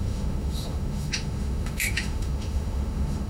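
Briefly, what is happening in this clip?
Dry-erase marker writing on a whiteboard: a few faint, short squeaks and taps.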